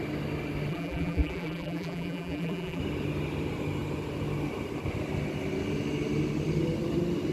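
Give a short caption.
Transperth B-series electric train humming steadily at the platform.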